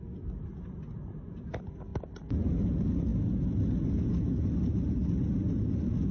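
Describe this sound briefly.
Airliner cabin noise heard from a window seat while the jet is on the ground: a steady low rumble of engines and airflow.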